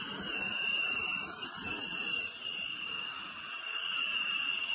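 Several F-16 fighter jets taxiing, their turbofan engines giving a loud, steady high-pitched whine over a rushing roar.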